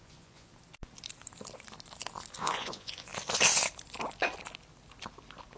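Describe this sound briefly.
Small dog chewing and licking a slice of deli turkey close to the microphone.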